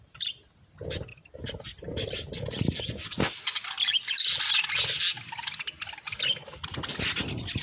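A flock of budgerigars chattering and chirping, starting about a second in and busiest around the middle, with a few sharp knocks among it.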